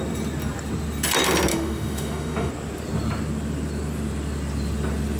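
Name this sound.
metal clatter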